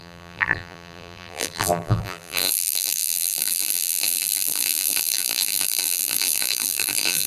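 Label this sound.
frying onion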